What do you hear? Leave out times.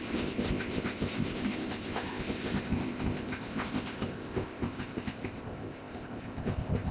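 PKP Intercity EU44 Husarz electric locomotive and its passenger carriages passing at speed, a loud continuous rumble and clatter of wheels on rail.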